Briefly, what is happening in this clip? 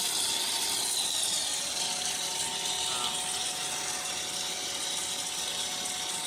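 Corn puff twist snack extruder running steadily, its motor and screw drive making an even mechanical whir with a faint steady whine.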